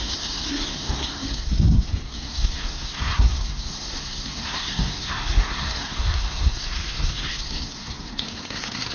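Water spraying from a garden hose onto a wet concrete yard: a steady splashing hiss, with a few dull low thumps.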